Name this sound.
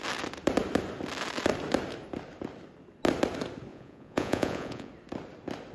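fireworks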